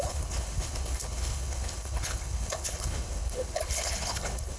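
Sharp metallic clicks and clinks of a metal camp cup and a steel insulated bottle being handled, the loudest just after the start and a short run of them near the end, over a low steady rumble.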